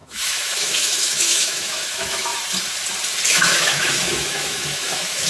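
Kitchen tap running as a blender cup is rinsed out under it. The water noise swells twice and stops near the end.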